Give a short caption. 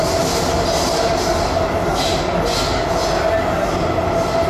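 Interior of an SMRT C751B metro train car running at speed through a tunnel: a steady rumble of the wheels and car with a constant whine underneath.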